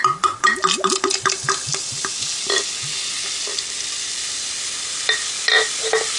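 Schöfferhofer pomegranate wheat-beer mix glugging out of a glass bottle into a glass beer mug: quick gurgles for about the first two and a half seconds, then a steady fizzing of the carbonated foam, with a few short ticks near the end.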